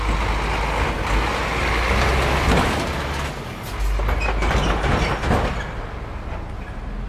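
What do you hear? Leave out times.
Heavy lorries and vans driving over a railway level crossing at close range: steady diesel engine rumble and tyre noise, broken by repeated sharp knocks as wheels cross the rails.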